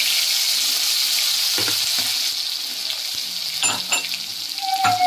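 Ginger sizzling as it fries in hot mustard oil in a kadhai. The sizzle is loudest as the ginger goes in and slowly dies down, with a few light clicks near the end.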